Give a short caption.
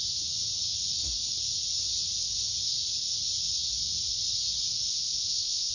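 Chorus of many cicadas singing together: a continuous, even high-pitched buzz that holds steady without a break.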